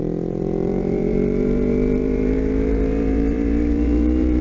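Kawasaki Ninja 250's parallel-twin engine accelerating hard in third gear, its pitch climbing steadily and unbroken as it revs up toward its 13,000 rpm redline.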